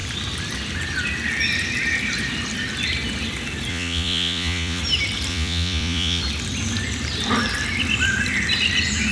Forest Lake''Höllsee''Nature Park Haßberge Germany - Forest lake on a summer evening
Deep in the Forest you will find this wonderful place. Surrounded by moss-covered trees, swampy wet meadows and numerous smaller watercourses and streams which flow from the higher areas into this forest lake. This nature reserve offers the vital habitat for many plants and creatures here in this area. The ''Höllsee ''As the locals call it, is an important breeding ground for some endangered animal species.
Setup:
EarSight mic's stereo pair from Immersive Soundscapes